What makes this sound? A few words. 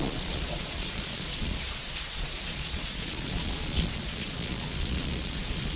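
thunderstorm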